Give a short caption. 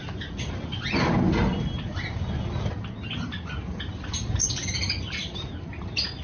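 Java sparrows and other small finches in an aviary flapping their wings in short flutters, with scattered brief chirps.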